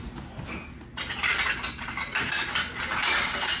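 Rapid clinking and rattling of a stack of ceramic saucers being gathered and lifted out of a box. It starts about a second in and lasts nearly three seconds.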